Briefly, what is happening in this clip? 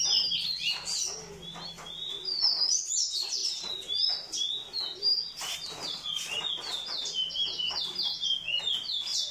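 Caged songbirds singing a fast, continuous run of short high chirps and trills.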